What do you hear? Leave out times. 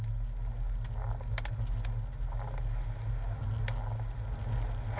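Porsche 997's flat-six engine and tyres heard from inside the cabin while driving, a steady low rumble.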